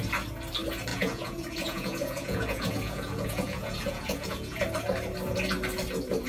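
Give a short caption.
Fingers rubbing and scratching at skin close to the microphone, with small scattered clicks and crackles over a steady low noise.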